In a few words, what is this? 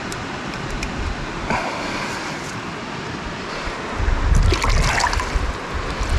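water splashing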